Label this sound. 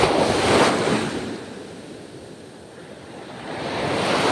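waves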